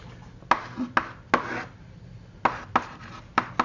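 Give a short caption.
Chalk writing on a blackboard: a run of sharp, irregular taps and short scrapes as symbols are written.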